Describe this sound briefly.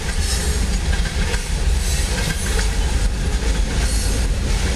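Freight cars rolling across an overpass bridge: a steady heavy rumble with repeated clacks of the wheels over the rail joints.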